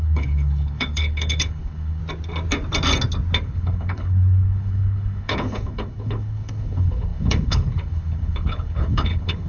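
Metal hitch hardware (bolts and a bracket) clicking and clinking as it is handled, in irregular sharp clicks with a dense cluster about three seconds in, over a steady low rumble.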